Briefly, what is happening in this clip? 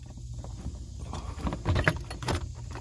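Handling noise.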